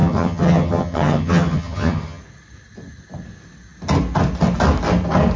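Bread knife sawing through a crusty loaf, the crust crunching in quick strokes of about four or five a second. The sawing stops about two seconds in and starts again about four seconds in.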